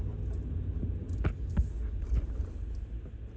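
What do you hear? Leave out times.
Vehicle driving along a snow-covered track, heard from inside the cab: a steady low rumble of engine and tyres.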